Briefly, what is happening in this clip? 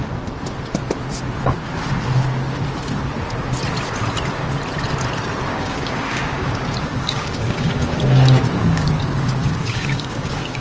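Rice juice trickling and dripping into a bowl as a cloth bag of cooked, malted rice mash is squeezed by hand.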